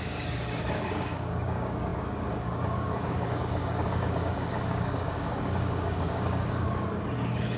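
Clausing 15 drill press, with its 3/4 horsepower single-phase motor, running with a steady hum while its variable-speed dial is turned; the higher part of the sound drops away about one and a half seconds in and comes back near the end. A single click comes shortly before the end.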